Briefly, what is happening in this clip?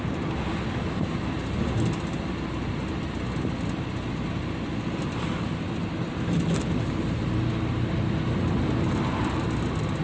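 Engine and road noise inside the cabin of a van driving at highway speed.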